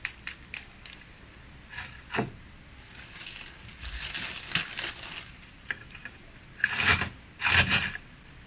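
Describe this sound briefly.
Plastic bag rustling and crinkling in short, scattered bursts as dried mint is picked out of it by hand.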